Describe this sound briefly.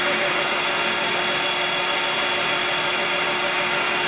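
Metal lathe running with no cut, its spinning chuck and headstock gears giving a steady mechanical whine with several constant tones.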